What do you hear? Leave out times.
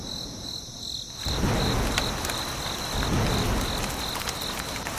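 Outdoor ambience.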